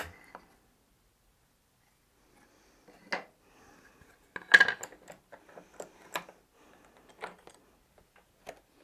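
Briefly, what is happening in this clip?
Irregular clicks and knocks of tools and wooden workpieces being handled on a workbench, some in quick clusters.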